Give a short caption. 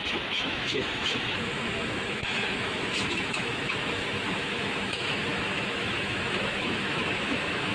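Hand tool clicking against metal as bolts on a car's AC condenser mounting are worked loose. The clicks come singly.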